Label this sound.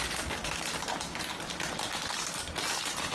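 foil wrapper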